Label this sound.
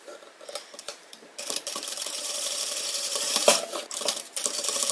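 sewing machine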